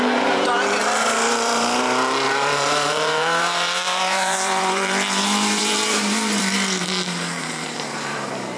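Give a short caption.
Race car engine working hard through a cone slalom.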